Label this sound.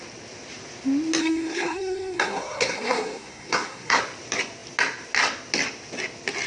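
ladle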